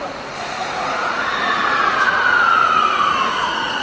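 JR East E233-7000 series electric train pulling away from the platform, its drive giving a whine that glides slowly downward in pitch and grows louder, over a steadier higher tone and the rumble of the moving cars.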